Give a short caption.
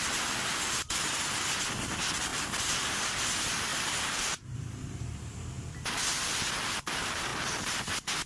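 Compressed-air blow gun hissing in long blasts as it blows dirt out of a scooter's magneto flywheel and stator.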